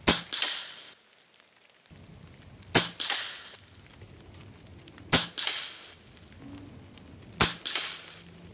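RTI Arms Priest 2 PCP air rifle firing four shots about two and a half seconds apart. Each shot is a sharp crack with a second, longer burst trailing just after it.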